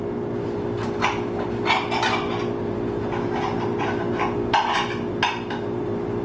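Knife cutting through a BLT sandwich on a plate, with scattered short knocks and scrapes as the blade saws through and taps the plate. A steady low hum runs underneath.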